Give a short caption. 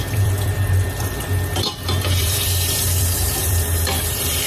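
Hot oil sizzling in a pot as battered vegetable pieces deep-fry, with metal tongs clicking sharply against the pot and a wire strainer many times.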